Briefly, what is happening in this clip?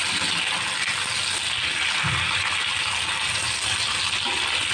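Rohu fish steaks sizzling steadily in hot oil on a tawa, shallow-frying over a low flame.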